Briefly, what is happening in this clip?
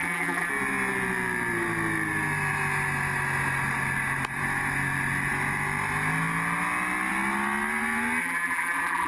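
Sport motorcycle engine at high revs heard from onboard, with wind rush.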